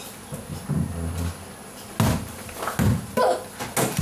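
A small ball bouncing on a hardwood floor: two sharp hits a little under a second apart, after softer low thuds earlier.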